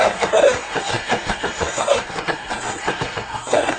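Small flat-faced dog whining in short falling whimpers, a few in the first second and one more about two seconds in, with quick soft breaths between them.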